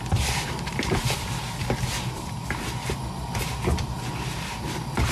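A gloved hand pushing and squeezing marinated chicken wings in a bowl of flour to coat them, giving irregular soft thuds and the rustle of flour, with a couple of sharper knocks.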